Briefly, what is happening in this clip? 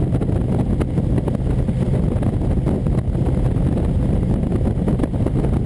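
Indian motorcycle's V-twin engine running steadily at highway cruising speed, mixed with wind rushing over the microphone.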